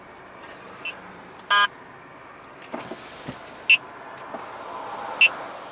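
Radar detector giving short, high beeps about every second and a half, the slow rate of a weak, one-bar K-band alert, with one lower, fuller beep about two seconds in. Under it is the steady hum of the car driving slowly.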